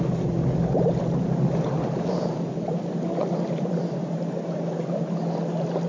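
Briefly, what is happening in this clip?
Motorboat engine droning steadily on the lake, its low hum slowly fading.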